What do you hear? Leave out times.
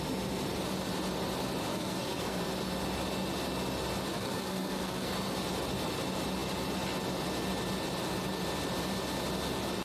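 Steady aircraft engine noise.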